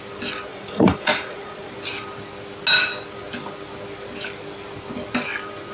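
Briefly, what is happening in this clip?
Hands mixing paneer cubes into a thick yogurt marinade in a glass bowl: irregular clicks and taps against the glass.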